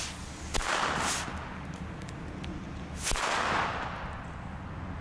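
Two hand-made Spanish Super Masclet Faller firecrackers going off one after the other: two sharp bangs about two and a half seconds apart, each with a short echo. The tester judged them among the weakest of the set despite being the largest.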